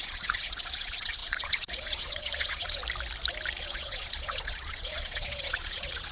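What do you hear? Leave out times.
Stream water pouring and splashing over a small weir in a steady, unbroken rush.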